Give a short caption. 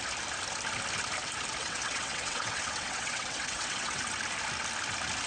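Water trickling steadily over rocks in a small stream.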